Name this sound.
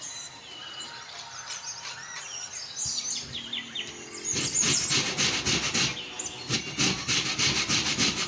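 grater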